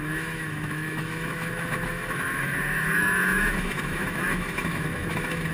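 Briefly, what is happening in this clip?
Snowmobile engine running under way, its pitch climbing and dropping several times as the throttle is opened and eased off.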